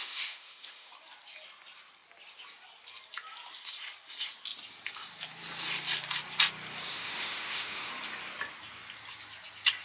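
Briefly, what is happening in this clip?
Eating by hand from steel plates: fingers scraping and mixing food on the metal, with scattered small clinks and wet mouth sounds.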